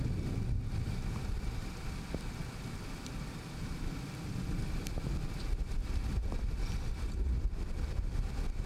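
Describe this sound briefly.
Wind buffeting the microphone in gusts, a heavy low rumble.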